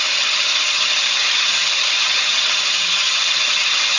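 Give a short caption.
Electric cut-off wheel grinding through a motorcycle's steel drive chain: a steady high whine with harsh cutting noise.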